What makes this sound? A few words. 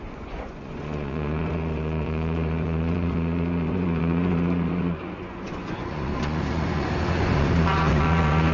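truck engine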